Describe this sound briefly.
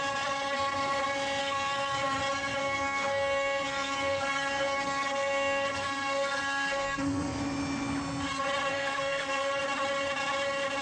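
CNC router spindle running at speed with a steady high whine while its bit carves into a wooden cutting board.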